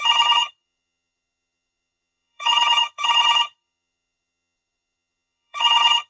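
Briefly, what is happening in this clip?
Desk telephone ringing in a double-ring pattern.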